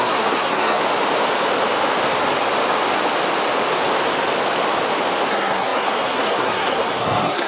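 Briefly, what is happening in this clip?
River water rushing over a low weir of boulders, a steady rushing sound.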